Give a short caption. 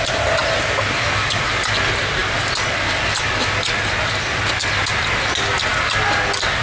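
Irregular sharp clicks and crackles of eating: chewing and mouth sounds and grilled prawn shells being pulled apart by hand, over a steady low hum.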